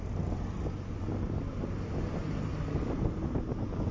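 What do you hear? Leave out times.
Wind buffeting the microphone over the rumble of a moving motorcycle and surrounding road traffic.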